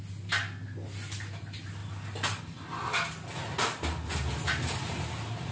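Kitchenware being handled on a counter: dishes, utensils and a plastic bowl knocking and clinking in about eight separate short knocks, over a steady low hum.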